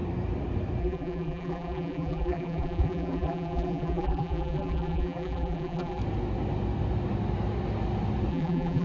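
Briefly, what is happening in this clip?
Electric Narita Line train running, heard from inside the carriage: a steady rumble of wheels on rails with motor hum.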